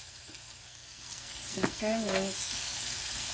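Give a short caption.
Onion and garlic sizzling in oil in a metal wok, stirred with a wooden spatula that knocks and scrapes against the pan.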